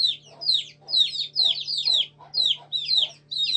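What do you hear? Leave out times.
Aseel chicks peeping in a dense chorus of short, high cheeps that each slide downward.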